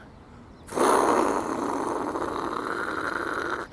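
A loud, steady machine noise starts suddenly about a second in and cuts off sharply about three seconds later.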